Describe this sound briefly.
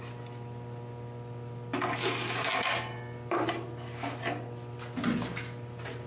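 A plastic measuring cup scooping and pouring sand in several separate bouts of scraping against a plastic tub.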